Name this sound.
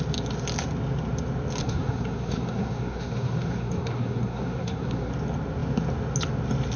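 plastic wrapper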